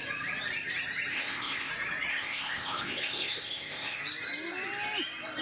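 Many caged songbirds singing at once, a dense mix of overlapping whistles and chirps, with a white-rumped shama among them.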